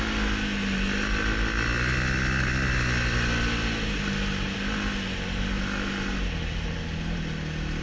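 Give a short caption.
Sport quad (ATV) engine heard from on board as it is ridden over a snowy, icy track. The pitch rises and falls again and again as the throttle is opened and eased.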